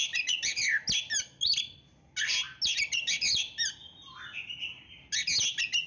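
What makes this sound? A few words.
magpie-robin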